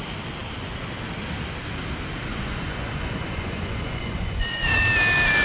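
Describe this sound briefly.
Audio from a microphone inside a Varda Space capsule's structure during atmospheric reentry: a steady rushing hiss with high, steady whining tones.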